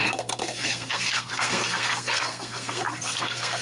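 Paper rustling and shuffling close to the table microphones, a run of irregular crackles and scrapes, over a steady low electrical hum.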